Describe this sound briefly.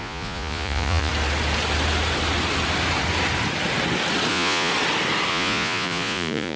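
Diesel city buses running and pulling away along a wet street, a deep engine hum mixed with the hiss of tyres on the rain-soaked road.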